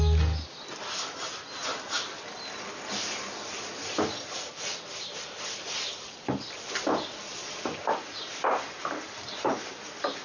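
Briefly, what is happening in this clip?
Scraping and rubbing against the wooden chicken coop as it is cleaned out: a run of short, irregular scrapes and knocks.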